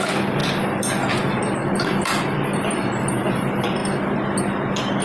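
Sewing machine stitching along a folded cotton strip, a steady mechanical run with a low hum, and a few sharp clicks about one and two and a half seconds in.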